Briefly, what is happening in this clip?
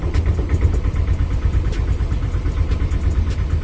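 A vehicle engine running with a steady low rumble, with frequent rattling clicks throughout.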